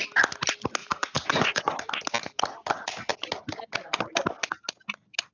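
Hands clapping quickly in applause, thinning out and stopping near the end.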